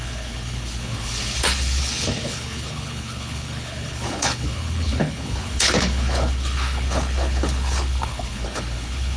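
Sharp knocks and clinks of 6L80 transmission parts being handled, three louder ones spread out and smaller clicks between, over a steady low hum.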